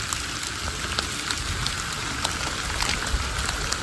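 Rain falling in a forest: a steady hiss with scattered single drops ticking close by.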